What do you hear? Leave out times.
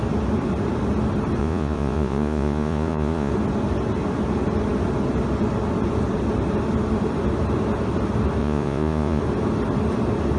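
Steady cabin noise inside a Bombardier CRJ-200 jet in flight: an even drone of its twin rear-mounted turbofans and rushing airflow, heaviest in the low range with a faint steady hum.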